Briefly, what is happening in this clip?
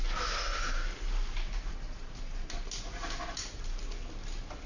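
Pens writing on paper at classroom desks: scattered short scratches.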